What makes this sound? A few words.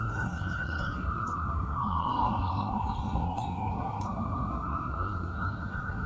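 siren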